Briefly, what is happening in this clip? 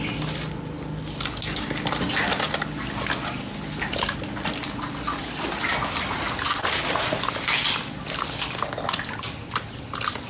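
Young crocodiles crunching snails in their jaws: irregular sharp cracks and clicks of shells breaking as they chew.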